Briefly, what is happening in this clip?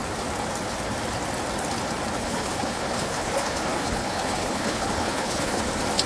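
Steady rain falling in an even, unbroken patter.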